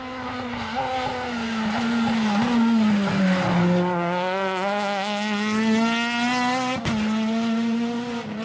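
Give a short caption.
Renault Clio R3 rally car's naturally aspirated four-cylinder engine driven flat out, its pitch climbing and dropping again and again through upshifts, lifts and downshifts. Several passes are spliced together.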